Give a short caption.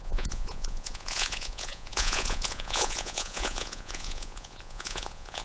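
Foil wrapper of a Panini Select baseball card pack being torn open and crinkled.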